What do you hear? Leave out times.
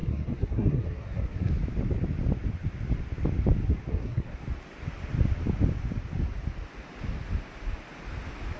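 Irregular low rumbling buffets of air on the camera microphone, coming in uneven gusts throughout.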